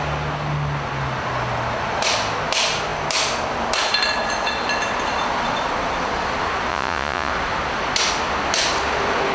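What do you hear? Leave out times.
A hammer striking a porcelain sink, knocking and chipping pieces off the ceramic.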